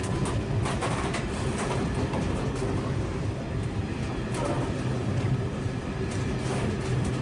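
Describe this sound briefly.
A long freight train of open box wagons rolling past, its wheels clicking and clattering over the track above a steady rumble.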